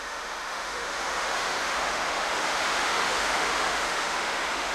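Sea surf on a beach: a wave swells up, breaks and washes in, then slowly eases off.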